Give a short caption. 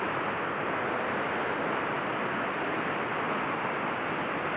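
Stream water running steadily over the riffles of a trout stream.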